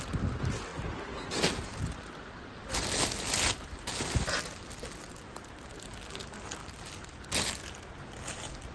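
Clear plastic wrapping on bundled doormats crinkling in several short bursts, with quieter rustling between them.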